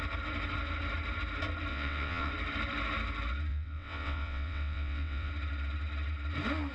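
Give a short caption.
Kart cross buggy engine running steadily at low speed.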